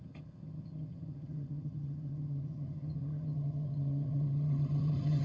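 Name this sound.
airplane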